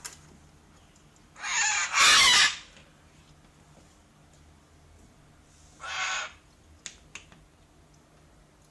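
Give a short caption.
White cockatoos giving harsh, loud screeches in three bouts.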